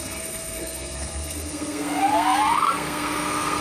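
Electric motor of a stone block-cutting machine humming, then a rising whine about halfway through as it spins up, levelling off into a steady running hum.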